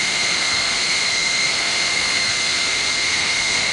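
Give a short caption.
Boeing KC-135A's Pratt & Whitney J57 'stovepipe' turbojet engines running steadily during a ground maintenance run: a loud, even rush of jet noise with a steady high-pitched whine that holds the same pitch throughout.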